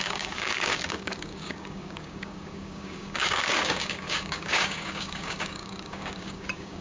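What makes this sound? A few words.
plastic packaging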